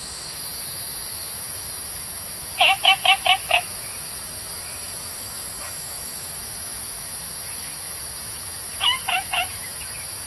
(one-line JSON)
{"title": "青蛙ㄚ 婆的家, Taomi Ln., Puli Township - Frogs chirping", "date": "2015-09-04 06:10:00", "description": "Frogs chirping, Cicada sounds, Birds singing, Small ecological pool\nZoom H2n MS+XY", "latitude": "23.94", "longitude": "120.94", "altitude": "463", "timezone": "Asia/Taipei"}